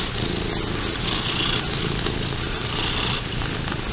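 Domestic cat purring, a soft, steady low rumble from the cat held close to the microphone; a contented purr, the sign of a cat in a very good mood.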